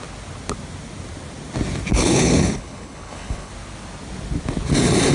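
A needle pops through stitching fabric, and each time the thread is drawn through after it with a short rasp. This happens twice, about three seconds apart.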